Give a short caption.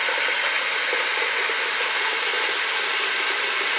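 Kitchen sink tap running into a ceramic dog bowl, filling it with water.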